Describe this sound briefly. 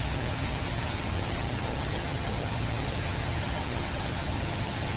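High-pressure water jets from hoses hissing and splashing into wet sand, over a steady low drone of running machinery.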